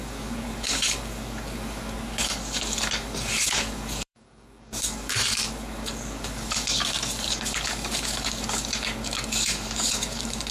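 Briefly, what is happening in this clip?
Hands packing small candles and wax melts at a table: scattered light taps and clicks as items are picked up and set down.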